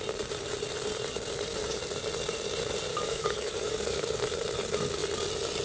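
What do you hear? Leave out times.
Cañihua grains being stirred and toasted in a hot clay toasting pot with a stick: a steady scraping rustle, over a constant low hum.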